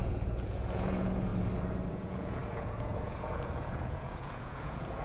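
An aircraft flying overhead: a steady engine drone that slowly fades as it moves away.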